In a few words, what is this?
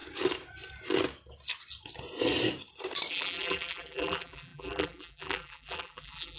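ice chewing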